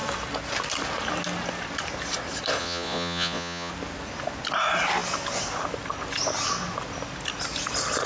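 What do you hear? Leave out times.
Close-up eating sounds: a person chewing a grilled chicken wing, with many sharp mouth clicks and smacks and several louder airy sucking sounds.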